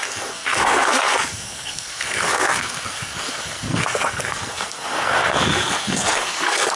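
Small waves washing up and back on a shingle beach, four or five swells of noise one to two seconds apart, with a few sharp crackles from a small wood campfire. The tide is rising and reaching the fire. The sound cuts off suddenly near the end.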